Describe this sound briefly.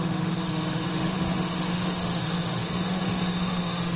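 CarbonCore Y6 multirotor's six brushless motors and propellers droning steadily, picked up through the frame by a hard-mounted GoPro. The pitch shifts a little now and then as the throttle changes.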